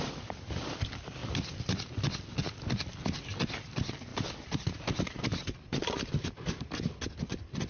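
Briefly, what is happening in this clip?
Short-handled digging tools chopping and scraping into dry, crumbly earth, with clods breaking and soil falling in quick, irregular strokes.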